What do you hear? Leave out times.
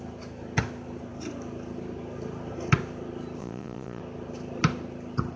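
Basketball bouncing on a paved driveway.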